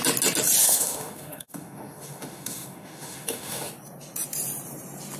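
Basmati rice grains poured from a bowl into a stainless-steel vessel of water, a loud, dense pattering clatter for about two seconds. Then the rice is swirled in the water to wash it: a softer, steady swishing with a few clinks against the steel.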